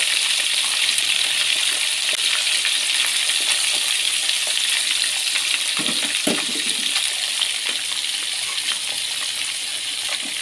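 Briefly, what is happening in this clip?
Chicken pieces deep-frying in hot oil.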